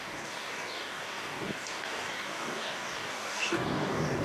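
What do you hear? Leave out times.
Outdoor town ambience: a steady distant hiss with a few faint, short bird chirps.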